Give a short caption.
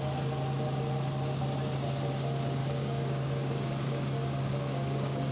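Robinson R44 Raven I helicopter in flight, heard from inside the cabin: the six-cylinder Lycoming piston engine and rotors make a loud, steady drone with a constant low hum under a rushing noise.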